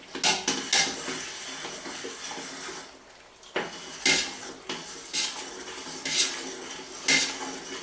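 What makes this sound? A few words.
pot and utensil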